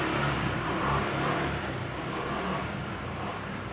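Low rumble of a road vehicle's engine, gradually fading.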